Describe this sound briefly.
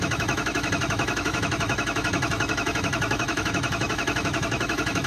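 Ford 6.0 Powerstroke V8 diesel turning over on its starter, jumped directly at the battery with the key out, so it cranks steadily without firing.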